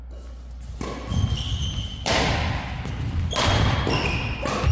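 Badminton rally: four sharp racket hits on the shuttlecock, about a second and a quarter apart, starting about a second in, with heavy footfalls on the court floor between them.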